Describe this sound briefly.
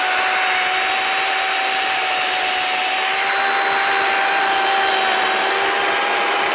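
Corded electric chainsaw running continuously at full speed with a steady high whine.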